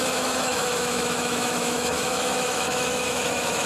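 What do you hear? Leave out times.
Small electric motor winding in a winch cable, running steadily under load as it hauls an aluminium boat's bow up into a pickup bed.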